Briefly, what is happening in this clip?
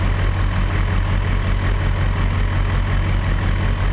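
Tecnam P92 ultralight aircraft's engine and propeller running steadily, a constant low drone with no change in pitch.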